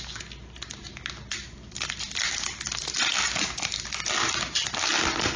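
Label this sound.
foil wrapper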